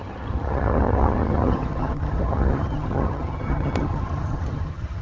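Jet engine noise of an Airbus A320 climbing out overhead, a steady rumble, with strong wind buffeting on the microphone.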